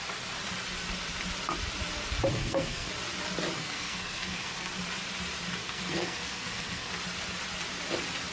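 Steady sizzle of food frying on a comal, with a few light knocks and scrapes of a spoon against a stone molcajete and a clay dish as salsa is spooned onto tacos. The loudest knocks come about two and a half seconds in.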